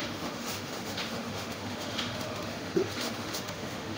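Marker pen writing on paper, faint scratchy strokes as the words are written out, with one brief louder blip about three seconds in.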